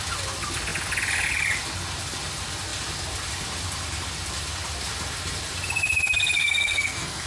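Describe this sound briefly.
Black-capped lory calling.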